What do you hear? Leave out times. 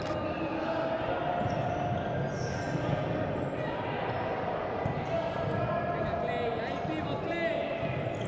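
Futsal match sounds echoing in a sports hall.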